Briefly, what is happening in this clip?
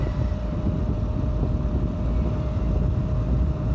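Heavy wind buffeting and road noise with a steady engine hum from a motorcycle being ridden at speed on a highway.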